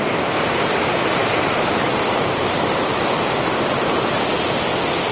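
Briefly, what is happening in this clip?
Steady rush of water pouring over a concrete weir and churning in the pool below.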